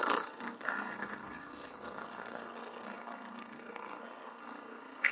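An image file's raw data played back as sound in Audacity. It is a dense, harsh hiss and buzz with steady tones running through it, easing down slightly. About five seconds in it turns into a repeating sound that sweeps up and down in pitch about every two-thirds of a second.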